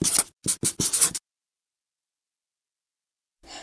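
Marker pen writing on paper: a quick run of short scratching strokes that stops about one and a half seconds in.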